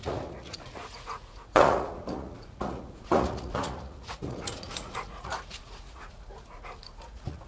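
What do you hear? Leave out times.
A large dog close by, with a dozen or so sudden sharp sounds at irregular intervals.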